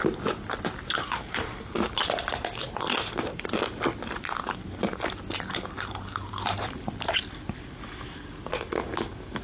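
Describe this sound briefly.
Close-miked biting and chewing of chocolate-coated ice cream bars: the hard chocolate shell cracks and crunches in quick, irregular snaps with each bite, between softer chewing.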